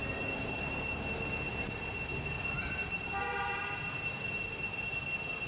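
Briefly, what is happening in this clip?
A steady, shrill high-pitched whine with even overtones.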